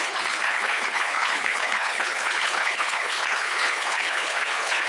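Audience applauding, a steady crowd of clapping hands.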